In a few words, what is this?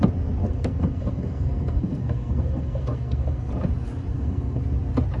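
hand tools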